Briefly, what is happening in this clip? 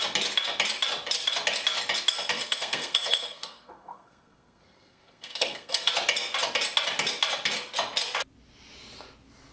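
Steel machine parts handled on a workbench: a few separate sharp metal clinks.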